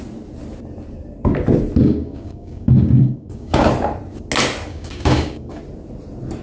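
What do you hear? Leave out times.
Household handling sounds.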